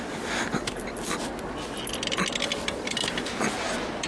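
Metal chain and handle of a hospital bed's overhead trapeze clinking and rattling in scattered light jingles as a man grabs it and pulls himself up.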